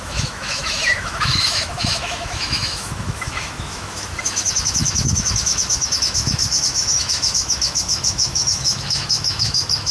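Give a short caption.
Male satin bowerbird's courtship display calls.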